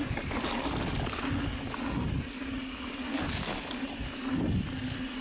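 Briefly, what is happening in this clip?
Mountain bike rolling along a dirt singletrack: wind buffeting the body-mounted camera's microphone and tyres rumbling over the dirt, with a steady low hum that drops out briefly now and then.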